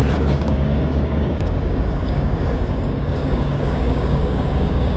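Steady low background rumble, like distant traffic, with one sharp click just after the start.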